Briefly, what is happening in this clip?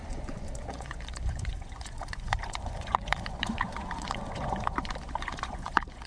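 Underwater sound heard through a GoPro's housing.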